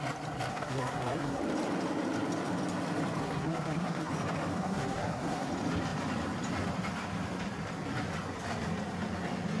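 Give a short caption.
O gauge model train running along the track.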